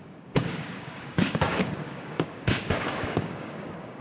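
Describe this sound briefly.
Aerial fireworks shells exploding close by.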